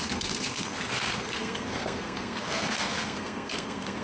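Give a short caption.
Crumpled brown packing paper rustling and crackling in irregular bursts as kittens scramble and burrow through it.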